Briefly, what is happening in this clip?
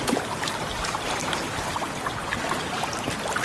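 Shallow river flowing past the bank.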